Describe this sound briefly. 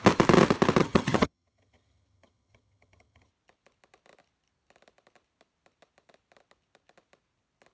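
Consumer firework cakes firing a rapid barrage of launch thumps and aerial bursts, shot after shot.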